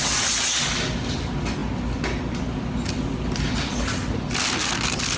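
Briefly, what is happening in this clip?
Small parts being handled at a workbench.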